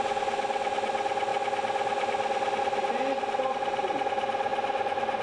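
Bicycle disc brake pressed against its rotor while a large metal lathe spins the rotor at 500 rpm: a steady pitched tone made of several pitches, pulsing fast, about eight times a second.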